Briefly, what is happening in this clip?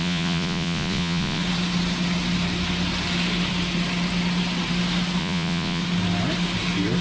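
Diced chicken sizzling in hot oil in a frying pan as it is stirred with a spatula.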